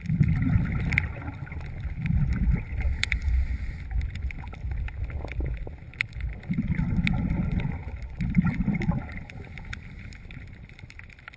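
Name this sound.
scuba regulator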